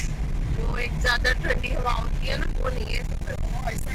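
Steady low rumble of road and engine noise inside a moving car's cabin, with voices talking over it.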